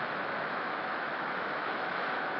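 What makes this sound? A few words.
jet engine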